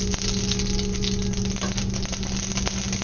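Mustard seeds sizzling in hot sesame oil in a cast-iron skillet: a steady hiss full of fine, rapid crackles.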